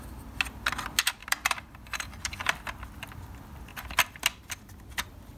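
Light, irregular clicks and taps of hard plastic parts being handled and fitted together: the brush-bar end cap being put back onto a Dyson DC24 cleaner head.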